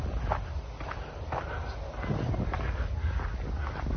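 Footsteps of someone walking, about two steps a second, over a steady low rumble.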